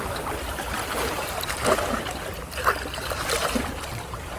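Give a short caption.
Small choppy sea waves lapping and splashing at a rocky shore, faint and steady, with wind rumbling on the microphone.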